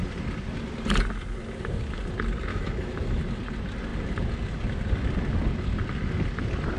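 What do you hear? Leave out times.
Bicycle rolling along asphalt: a steady low rumble of tyre noise and wind on the microphone.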